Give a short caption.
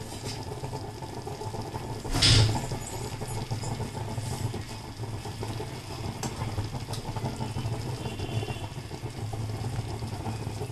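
A wire whisk clinking against a nonstick pan of butter-and-flour roux.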